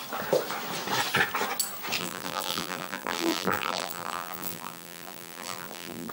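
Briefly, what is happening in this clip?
Two dogs scuffling over a chew bone: faint, irregular breathing, snuffling and mouthing noises.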